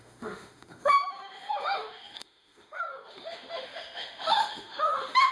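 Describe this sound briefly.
Cavalier King Charles Spaniel puppies barking and yipping in quick, short calls while they wrestle a plush toy.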